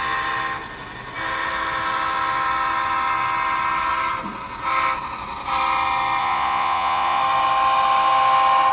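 Model Seaboard Coast Line diesel locomotive's sound-equipped horn blowing the grade-crossing signal as it reaches the crossing: a long blast, a short one and a final long one, after a first blast at the start. A steady running noise continues underneath.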